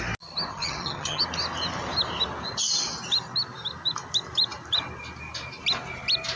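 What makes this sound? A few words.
chick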